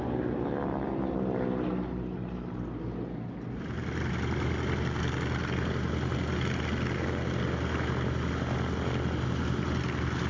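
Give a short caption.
Piston-engine propeller aircraft in three edited takes. First a formation of four warbirds passes with its engine tone sliding down in pitch.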